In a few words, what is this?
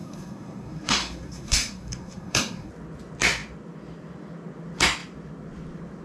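quick-release clip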